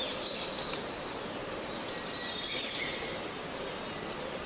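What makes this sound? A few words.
songbird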